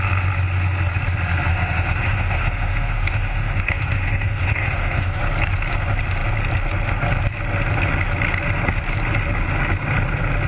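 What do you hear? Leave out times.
Rotax 503 two-stroke twin engine of a Hy-Tek Hurricane 103 ultralight, driving a three-blade propeller, running steadily.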